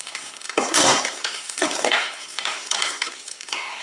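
Ignition-box wiring harness and its crimp terminals handled on a wooden table: a few sharp clinks and clicks of the metal connectors, with the wires rustling between them.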